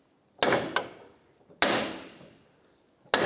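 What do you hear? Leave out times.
Hammer blows on a Ford Focus front steering knuckle, driving it down and off the strut.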